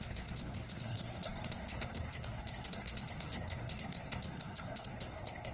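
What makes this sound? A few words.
hummingbird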